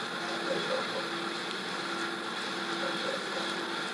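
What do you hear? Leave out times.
Steady background hiss and a constant hum from an old live recording, with a few faint, brief voices from the listeners.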